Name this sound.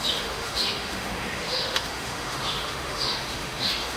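bird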